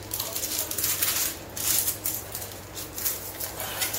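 Plastic spreader scraping and smearing body filler on a wax-paper mixing board: a run of short, soft scrapes.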